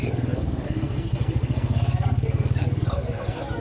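A motorcycle engine passes close by, with an evenly pulsing low rumble that grows louder to a peak about two seconds in and then fades.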